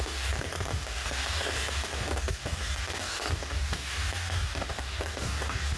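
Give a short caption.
Fireworks display: a dense, continuous run of crackling pops and bangs over a steady deep rumble of booms.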